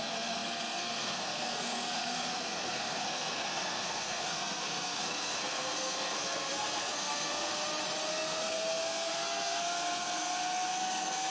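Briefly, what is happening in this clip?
Eurocopter AS365 N2 Dauphin helicopter starting up: the Turbomeca Arriel turboshaft spools up with a turbine whine that climbs steadily in pitch and grows a little louder as the main rotor comes up to speed.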